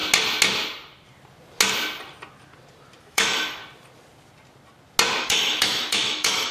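A small sledgehammer strikes a steel socket and extension to drive a new needle bearing into a Yamaha YZ250F swingarm pivot, the socket method used in place of a press. It comes as four quick blows, then two single blows a second or so apart, then a fast run of about eight light blows near the end. Each blow rings briefly.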